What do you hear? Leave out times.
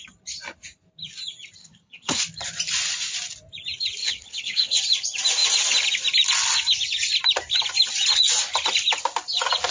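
Caged chickens and chicks calling as they eat freshly poured feed.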